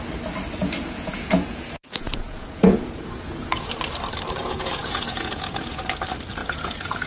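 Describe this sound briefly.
Red wine pouring from a glass bottle into a paper cup in a thin, steady trickle as the cup fills.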